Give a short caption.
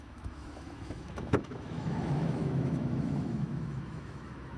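Chrysler Voyager's sliding side door opening.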